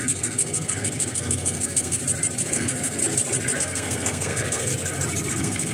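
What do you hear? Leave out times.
Two-line facial tissue folding machine running: a steady mechanical drone with a fast, even rhythmic clatter.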